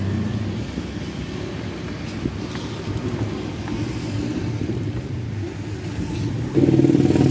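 Motor vehicle engines running with a steady low drone. About six and a half seconds in, a louder engine comes in and holds steady.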